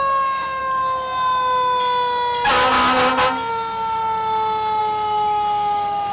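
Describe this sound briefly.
Fire ladder truck's siren winding down, its pitch falling slowly and steadily.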